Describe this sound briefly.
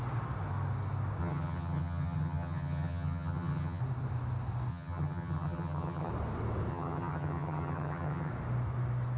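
Steady rumble and tyre roar of traffic crossing the concrete highway bridge directly overhead.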